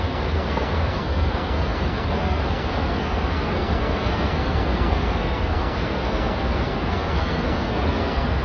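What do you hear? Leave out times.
Cross-channel ferry departing port: a steady deep rumble with water wash over it, an even noise with no siren or distinct clatter.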